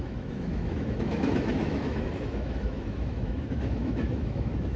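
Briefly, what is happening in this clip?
Freight train cars rolling past close by, mostly empty articulated intermodal well cars: steel wheels rumble and clack over the rail joints, with some wheel squeal.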